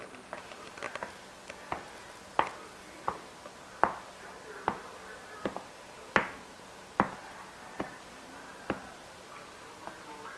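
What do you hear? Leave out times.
Domestic cats in a fight.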